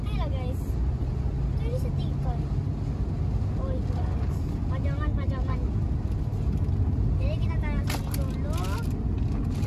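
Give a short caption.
Steady low rumble of a car's engine and road noise, heard from inside the cabin, with intermittent crinkling and rustling of plastic toy wrappers being torn open and handled.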